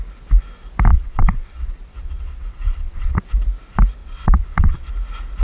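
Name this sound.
footsteps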